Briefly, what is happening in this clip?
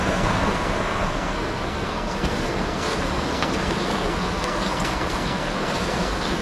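Shallow river rushing over rocks, a steady hiss of running water.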